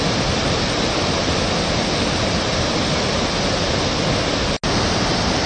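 Steady rush of the Vaigai river in flood, swollen by heavy rain and pouring over a low weir, with a momentary dropout about five seconds in.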